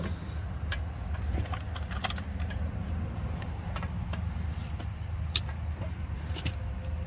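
Scattered faint clicks and small rattles of hands handling crimp-on butt connectors and stripped wires, over a steady low hum.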